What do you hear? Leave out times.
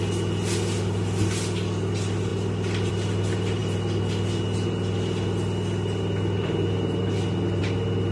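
A steady low hum from a running motor or appliance.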